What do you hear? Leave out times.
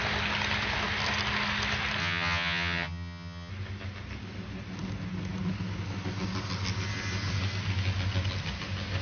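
Model train of Burlington Northern locomotives pulling freight cars, its wheels rolling on the track over a steady motor hum, growing louder as it approaches.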